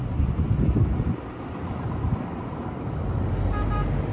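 Tractor engines running as illuminated tractors drive past one after another on a rain-soaked road, with a hiss of rain and wet tyres underneath. A vehicle horn gives one short toot about four seconds in.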